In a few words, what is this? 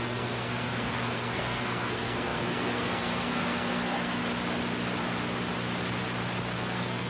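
tape hiss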